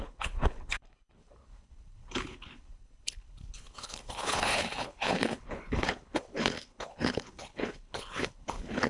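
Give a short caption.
A person biting and chewing refrozen white ice.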